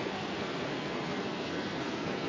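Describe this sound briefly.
Steady rush of a mountain creek: water pouring over a small waterfall into a pool and running through rocky rapids.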